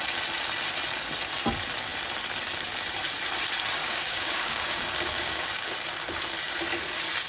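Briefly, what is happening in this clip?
Hot oil with chopped garlic sizzling in a frying pan as hot sauce is poured in and stirred with a wooden spatula.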